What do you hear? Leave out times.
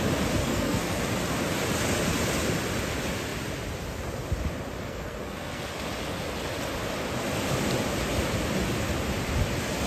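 Small waves breaking and washing up on a sandy beach.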